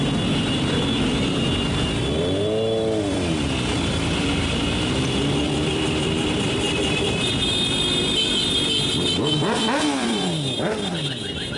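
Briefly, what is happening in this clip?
Motorcycle engines running in traffic over steady road noise.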